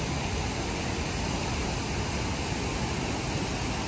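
The Rhine Falls, a wide waterfall, pouring over rocks with a steady, even rush of white water.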